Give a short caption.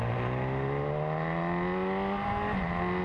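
Motorcycle engine under way.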